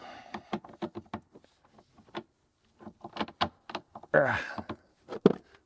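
Spring-loaded booster-cable clamp being worked onto a battery terminal: a series of sharp clicks and knocks from the clamp jaws and metal, in two clusters, with a short scuffing rustle near the end.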